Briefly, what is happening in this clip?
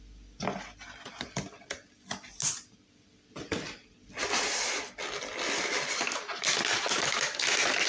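Clear plastic blister packaging crinkling, crackling and clicking as it is handled, in bursts with short pauses.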